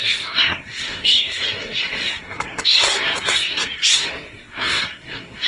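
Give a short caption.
Animal calls.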